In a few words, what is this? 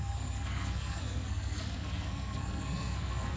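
freight train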